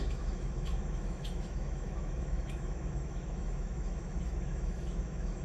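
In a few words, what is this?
cutlery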